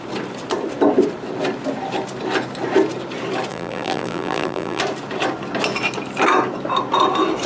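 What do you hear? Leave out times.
Clinks and knocks of metal tools and parts as a Ford Model A carburetor is taken apart by hand, with a rag rubbing in between.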